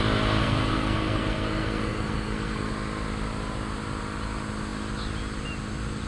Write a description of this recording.
birds call, stream, Traffic sound